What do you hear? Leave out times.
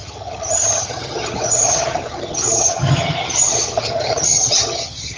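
Cow being milked by hand into a bowl.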